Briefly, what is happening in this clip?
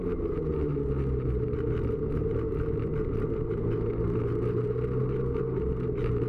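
Snowmobile engine running under way along a trail.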